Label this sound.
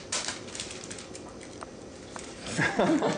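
human voice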